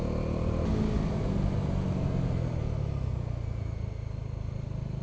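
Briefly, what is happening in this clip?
Motorcycle engine running while riding, heard from the rider's own bike, its note easing off and falling.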